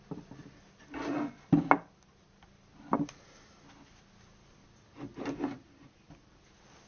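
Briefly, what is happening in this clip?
Wooden jig and boards being handled: scattered knocks and scrapes of wood on wood.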